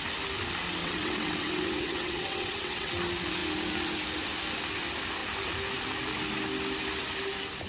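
Plaza fountain's water jets spraying up and splashing onto the paving: a steady rushing hiss.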